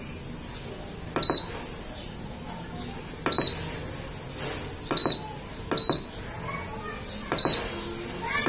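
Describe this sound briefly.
Control-panel beeps of a Maximus MAX-005V tabletop dishwasher: a short, high beep with each press of the program button as it steps through the wash programs.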